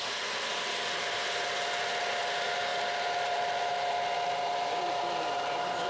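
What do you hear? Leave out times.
O-gauge model train running on three-rail track: a diesel locomotive and its freight cars rolling past with a steady whirring, rolling noise and a steady hum.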